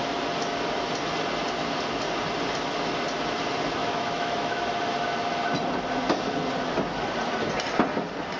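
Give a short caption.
Six-spindle Cone automatic lathe running.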